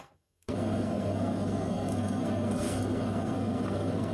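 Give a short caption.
A few rustles of a plastic bag and light taps.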